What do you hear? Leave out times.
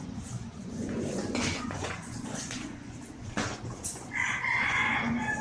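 Squeaky rubber chicken toy squealing as a puppy bites and chews it.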